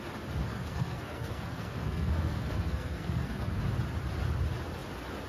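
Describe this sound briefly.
Steady rain falling.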